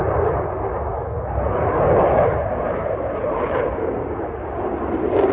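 Eurofighter Typhoon's twin Eurojet EJ200 jet engines, a loud roar that swells and eases as the fighter manoeuvres overhead.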